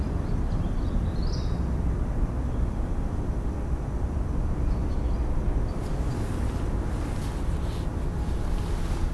Inclinado Park, Topógrafos, Panorama, León, Gto., Mexico - Parque inclinado a las seis treinta y nueve de la mañana.
Some birds and urban noises at six thirty-nine in the morning at Inclinado Park.
I made this recording on April 13th, 2019, at 6:39 a.m.
I used a Tascam DR-05X with its built-in microphones and a Tascam WS-11 windshield.
Original Recording:
Type: Stereo
Algunas aves y ruidos urbanos a las seis y treinta y nueve de la mañana en el Parque Inclinado.
Esta grabación la hice el 13 de abril 2019 a las 6:39 horas.
Guanajuato, México, 13 April 2019, 06:39